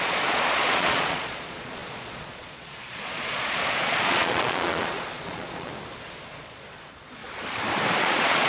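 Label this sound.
waves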